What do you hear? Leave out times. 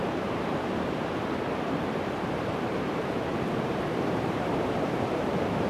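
Atlantic Ocean surf: waves breaking and washing onto the beach in a steady rushing, swelling gently as the bigger waves come in.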